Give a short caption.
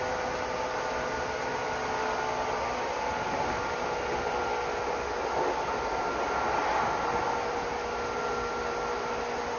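Meitetsu Inuyama Line express train running, heard from inside the passenger car.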